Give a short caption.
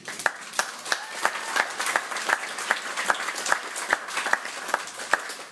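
A roomful of guests applauding.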